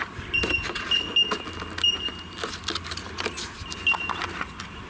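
Hands moving the flight battery aft inside the battery bay of an electric RC model plane: scattered light clicks and knocks as the pack and its wiring are shifted. A faint, high, thin tone comes and goes.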